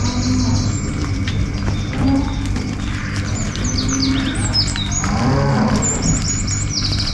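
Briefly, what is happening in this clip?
Dairy cows mooing.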